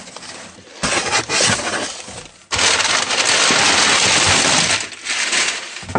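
Cardboard shipping box and its packing being handled and rummaged through: rustling and crunching, loudest and steadiest for about two seconds in the middle, with a short knock near the end.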